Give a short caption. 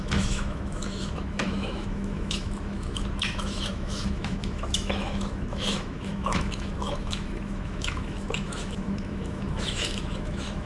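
Close-miked chewing and biting of a person eating chicken curry by hand, with many short wet smacks and clicks throughout, over a faint steady hum.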